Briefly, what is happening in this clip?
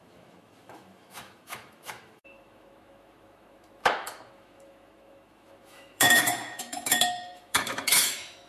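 Chef's knife cutting a peeled boiled egg on a plastic cutting board.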